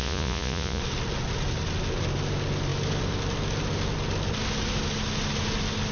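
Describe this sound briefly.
Peterbilt 579 semi truck on the road, heard from inside the cab: a steady low engine drone and road noise.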